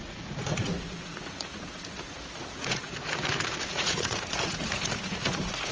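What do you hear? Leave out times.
Heavy rain drumming on a Tesla Model 3's glass roof and windows, heard from inside the cabin.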